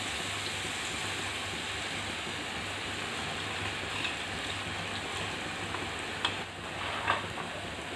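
Besan batter dripping through a perforated slotted spoon into hot oil, the boondi sizzling steadily as it fries. Two short clicks of metal utensils come about six and a half and seven and a half seconds in.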